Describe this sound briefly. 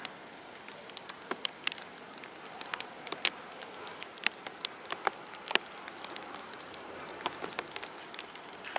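Rain.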